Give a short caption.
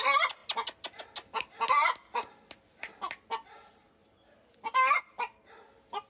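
Fowl clucking.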